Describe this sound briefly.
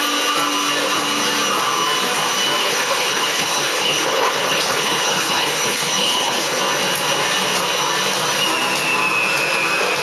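Amplified blues harmonica played through a cupped corded microphone, a steady dense train-boogie chug, with acoustic guitar strumming along.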